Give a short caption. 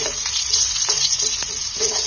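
Whole spices, garlic and dried red chillies sizzling in hot mustard oil, stirred with a steel spoon. The loud sizzle drops off suddenly a moment in, leaving a quieter steady sizzle with a few light taps of the spoon against the pan.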